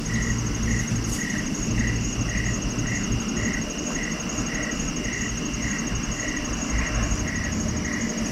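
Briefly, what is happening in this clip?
Crickets chirping outdoors.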